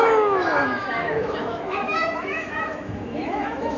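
Background chatter of visitors and children's voices, with one high, drawn-out voice that rises and falls in the first second.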